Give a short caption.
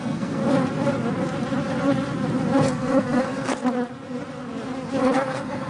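Bees swarming a phone and buzzing close to its microphone. The hum swells and fades as they come and go, with a few sharp ticks along the way.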